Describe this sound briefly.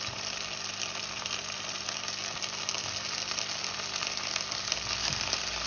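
Oil sizzling steadily in a pot where sliced potatoes are frying on the bottom to form the crust, while drained rice is spooned in on top of them.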